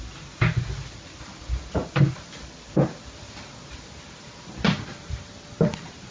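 Thuds and knocks of someone climbing the solid red-oak storage-cabinet stairs and moving onto the wooden loft floor: about ten irregular knocks, some in quick pairs, the loudest near the end.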